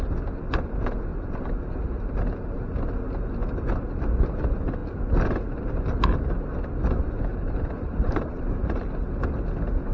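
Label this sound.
car engine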